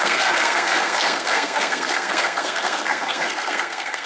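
An audience applauding, many hands clapping together at a steady strength that eases slightly near the end.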